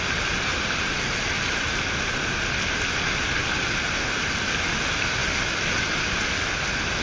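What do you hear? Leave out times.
Fast river current rushing steadily, an even wash of water sound with no breaks.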